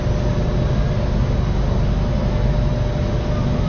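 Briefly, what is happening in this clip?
Singapore MRT train running steadily at speed, a continuous rumble with a faint steady whine and a few sharp clicks.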